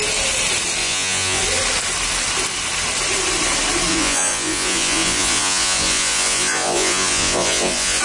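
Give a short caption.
Diced potatoes sizzling in hot oil in a steel kadai, the sizzle growing steadily louder.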